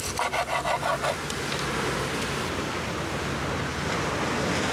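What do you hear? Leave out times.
Steady rush of sea surf.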